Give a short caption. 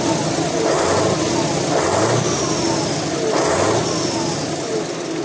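Scania 143 truck's V8 diesel engine running steadily.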